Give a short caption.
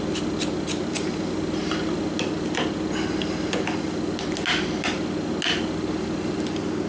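Metal spoon clinking and scraping against a glass jar of minced garlic and a bowl: a run of light ticks.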